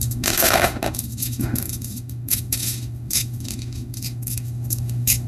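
Polished tumbled rocks clicking and clacking against one another as they are shuffled in a hand: a run of irregular sharp clicks, with a louder rubbing clatter about half a second in.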